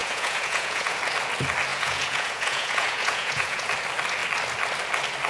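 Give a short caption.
Audience applauding.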